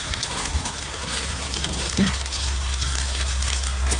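Steady outdoor background of a shallow river's flowing water over a low steady rumble, with a few small clicks and a short vocal sound about two seconds in.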